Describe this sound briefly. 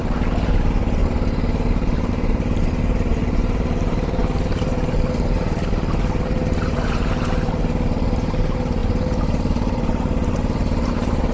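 A fishing boat's small engine running steadily at an even speed.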